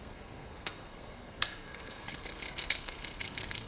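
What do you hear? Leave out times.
Electric drives of a telemax bomb-disposal robot's manipulator arm and gripper running in a rapid mechanical ticking whir, begun by a sharp click.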